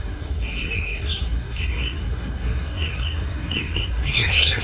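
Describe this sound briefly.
A songbird singing.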